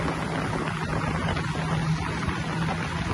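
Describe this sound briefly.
Boat engine running with a steady low hum, under the rush of wind and water noise.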